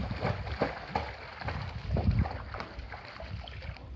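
A dog paddling across a swimming pool, with light, irregular splashes of water, under a low rumble of wind on the microphone.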